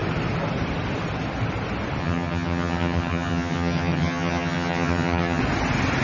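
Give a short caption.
Steady rushing noise of heavy rain and floodwater, with motorcycles and a car driving through the flooded street.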